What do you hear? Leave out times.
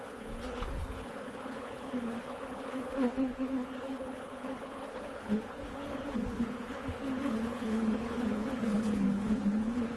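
Honey bees buzzing around an open hive: a steady, wavering hum of many bees in the air, the colony disturbed by the hive being opened for inspection.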